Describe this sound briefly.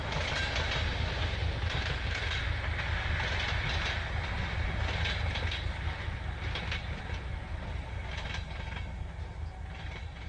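A ČD class 749 'Bardotka' diesel locomotive hauling a passenger train away. It has a deep, regular engine throb, and the coaches' wheels click over rail joints. The whole sound fades steadily as the train recedes.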